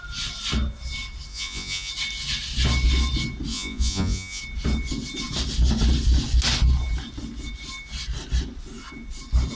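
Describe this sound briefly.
Hands rubbing and scraping on the flat grinding disc of a MASTER-JK clipper-blade sharpener in irregular scratchy strokes.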